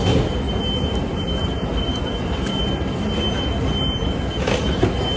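Steady background din of a large indoor hall with a thin, constant high whine running through it, and a couple of soft clinks of metal chopsticks and spoon against a bowl, at the start and about four and a half seconds in.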